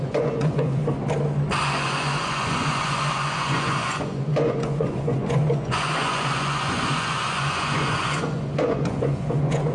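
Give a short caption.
J2L2 PET bottle blow moulding machine running.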